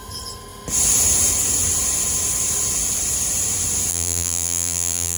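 A steady high hiss cuts in abruptly about half a second in and becomes the loudest sound, over a faint whine from a CNC mill spindle turning a nylon blank against a lathe tool.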